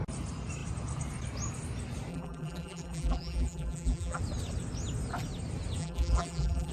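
Chicks peeping: many short, high, falling chirps in quick succession over a low background hiss.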